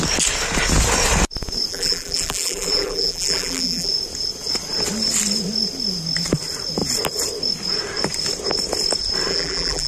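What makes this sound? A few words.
insects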